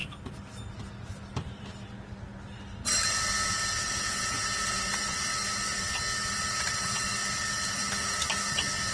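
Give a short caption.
Metal hand tools clinking, tapping and clicking irregularly against the machine's metal parts as screws are worked to take down the bearing, over a low steady hum.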